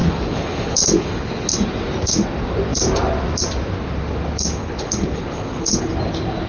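Hummingbird giving a series of sharp, high chip calls, about ten short notes irregularly spaced over several seconds.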